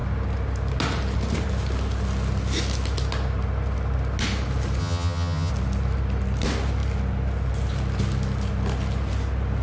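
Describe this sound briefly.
Plastic wrap and bubble wrap being pulled off a package by hand: crinkling with several sharp cracks.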